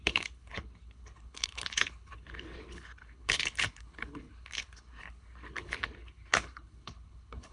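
Silicone coaster mold being peeled and flexed off a cured epoxy resin coaster: irregular short peeling, crackling and clicking sounds as the mold lets go. The mold grips tightly, a hard release.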